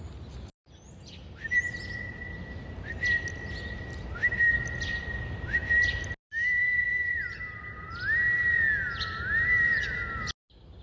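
Wild birds chirping with short high calls while a woman whistles along to them: held whistled notes at first, then a slow whistled tune sliding up and down between two pitches. The sound cuts out abruptly three times for a moment.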